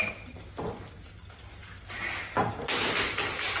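Metal utensil clinking and scraping against a stainless-steel bowl and saucepan as butter is spooned into the pan, a few light clicks followed by a louder clatter about three seconds in.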